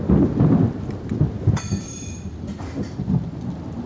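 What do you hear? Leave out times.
Rain falling steadily.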